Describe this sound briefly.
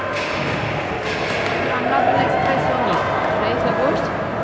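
Youth ice hockey being played in an echoing arena: shouting voices, with sticks and puck knocking on the ice and boards.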